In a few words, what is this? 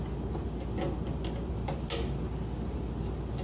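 screwdriver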